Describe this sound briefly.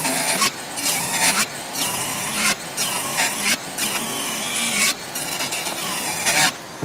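Parkside cordless circular saw, running on a 4Ah battery, cutting through a wooden beam with a dust-extractor hose attached. After a longer cut.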